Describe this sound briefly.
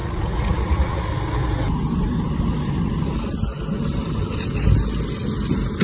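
Chevy Colorado pickup's engine running low and steady as the truck rolls slowly.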